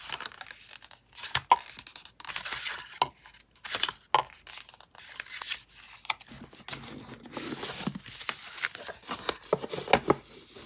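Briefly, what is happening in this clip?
Close-up paper handling in collage work: sheets of paper scraping, rustling and clicking against a journal page, with many small sharp clicks.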